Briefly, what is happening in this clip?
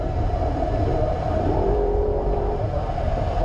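Trophy truck's engine running with a steady low rumble, with indistinct voices over it.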